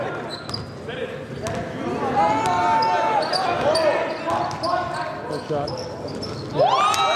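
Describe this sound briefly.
A basketball being dribbled on a gym court, a series of sharp bounces echoing in a large hall, with voices calling out over them.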